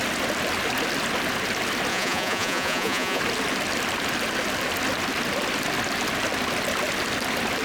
Soundscapes > Nature
Brook In The Park
A gentle stream, softly babbling over smooth stones, recorded with crystal-clear fidelity on the Sony A7 III. The sound is a peaceful and immersive whisper of nature, capturing every delicate splash and murmur with warm, detailed richness.
A7III, ambience, ASMR, audio, babbling, brook, calming, crisp, delicate, field, flow, gentle, high, immersive, murmur, natural, nature, peaceful, quality, recording, serene, Sony, soothing, sounds, soundscape, stream, water